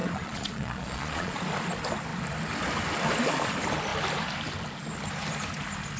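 Steady rushing noise of water and wind, with a low hum underneath.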